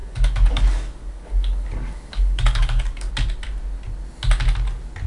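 Typing on a computer keyboard: several quick runs of keystrokes with short pauses between them, over a low steady hum.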